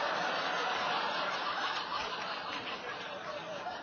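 Comedy-club audience laughing, a dense wash of crowd laughter that dies down gradually.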